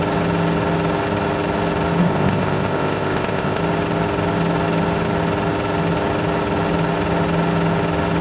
Sound effects > Other mechanisms, engines, machines
250710 21h10 Esperaza - Vent from Chez Charlie butcher
Subject : The vent from "chez charlie" butcher shop. It's a prominent sound in the main street. It's not the main vent box that seems disabled, it's one from a little alley slightly up. Sennheiser MKE600 with stock windcover P48, no filter. Weather : Clear sky, little wind. Processing : Trimmed in Audacity.
11260, 2025, air, air-vent, Aude, Esperaza, fan, FR-AV2, Hypercardioid, Juillet, July, machiery, MKE-600, MKE600, Sennheiser, Shotgun-mic, Shotgun-microphone, Single-mic-mono, street, Tascam, vent